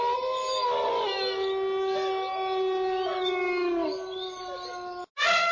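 A long, steady canine howl, with a second, higher voice joining early on, that breaks off about four and a half seconds in. Just after, an elephant starts a long trumpet call.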